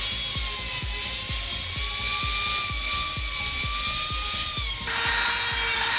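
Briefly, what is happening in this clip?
WEN rotary tool running at high speed, its cutoff wheel cutting through a thin strip of wood: a steady high-pitched motor whine with a grinding rub.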